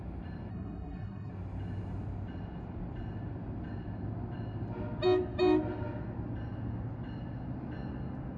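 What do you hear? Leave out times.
MARC MP36PH-3C diesel locomotive running steadily.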